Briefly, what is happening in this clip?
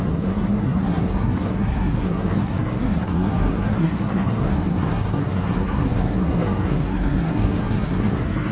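Motorcycle engine running steadily at highway cruising speed, with wind rushing over the microphone.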